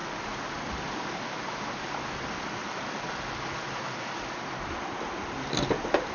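Steady rushing of river water, with a short run of sharp clicks and knocks about five and a half seconds in.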